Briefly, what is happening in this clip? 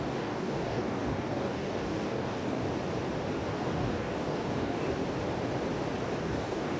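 A fast-flowing stream rushing steadily, an even unbroken noise.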